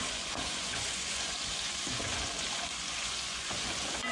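Chopped onion, bell pepper, celery and garlic sizzling as they sauté in a stainless steel pot, stirred with a wooden spoon that scrapes and clicks against the pot now and then, with a sharper knock near the end.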